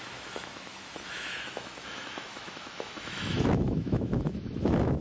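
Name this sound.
church bell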